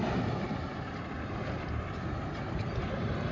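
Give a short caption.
Semi-truck pulling an empty lowboy trailer away down the road, its diesel engine and tyres fading as it goes, with wind buffeting the microphone.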